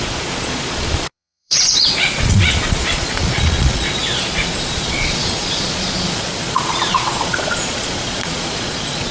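Songbirds chirping in many short, high notes, with a few lower calls about seven seconds in. The sound cuts out completely for a moment about a second in, and a couple of low thumps follow.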